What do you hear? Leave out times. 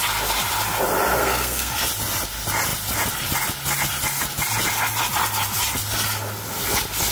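Compressed-air blow gun hissing loudly as it blasts dirt off an aluminium gearbox casing, the rush flickering as the nozzle is moved over it.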